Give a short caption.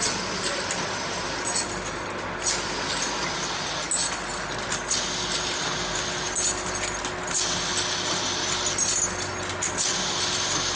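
Glass ampoule filling and sealing machine running.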